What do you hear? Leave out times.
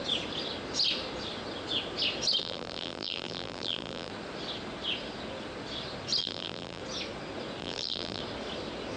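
A bird chirping again and again.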